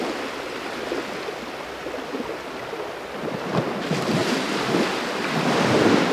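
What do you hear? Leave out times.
Small waves washing on a sandy shore.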